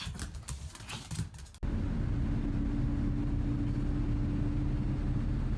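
A small dog's claws clicking on a laminate floor, then a steady low rumble and hum inside the motorhome cabin, with a steady tone in it that fades out near the end.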